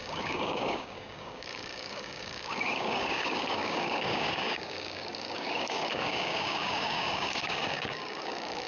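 Axial SCX10 RC scale crawler's small electric motor and gears whining in two spurts as it climbs. Its tyres scrabble over stones, with several sharp knocks as it bumps over rocks.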